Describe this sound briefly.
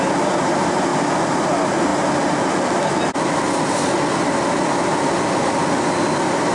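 Steady cabin noise inside a Boeing 737-800 in flight: the rush of air along the fuselage mixed with the hum of its CFM56-7B engines.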